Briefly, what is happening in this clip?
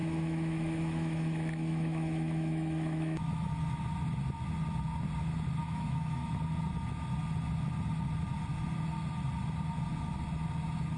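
Ultralight trike's engine and pusher propeller running steadily in cruise flight, a loud constant drone.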